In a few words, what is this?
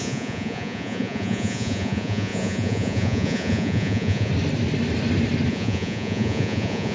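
train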